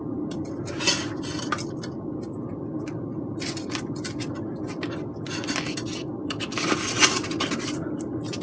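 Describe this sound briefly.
Foamboard pieces handled and pressed together by hand while hot glue sets: irregular light scratches, rustles and small clicks, over a steady low hum.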